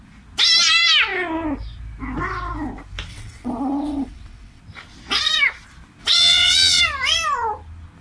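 Kitten meowing in protest while being pinned in play, about five drawn-out cries. The loudest come about half a second in and near the end, and several slide down in pitch as they fade.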